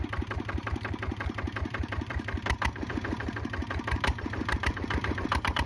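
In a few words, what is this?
diesel engine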